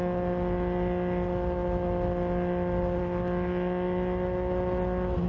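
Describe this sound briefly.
Yamaha MT-09's inline three-cylinder engine through a Yoshimura R55 slip-on exhaust, heard from the rider's seat.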